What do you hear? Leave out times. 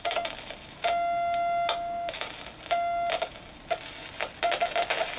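A steady beep from a tone-generator oscillator, played through a homemade guitar-effects circuit into a small speaker. It cuts in and out several times amid many clicks and pops as the board's toggle switches are flipped.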